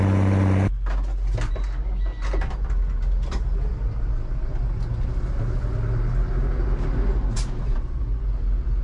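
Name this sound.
tractor engine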